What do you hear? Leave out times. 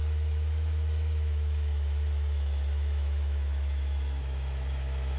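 2019 Kawasaki Z900's inline-four engine idling cold just after its first start on a new bike, running steadily through the stock exhaust.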